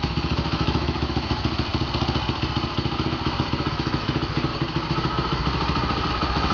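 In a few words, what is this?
motorcycle engine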